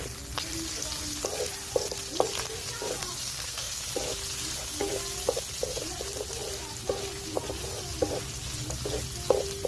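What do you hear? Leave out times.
Pork, onion and bell pepper strips sizzling in a metal wok, with a wooden spatula repeatedly scraping and tapping against the pan as it stirs.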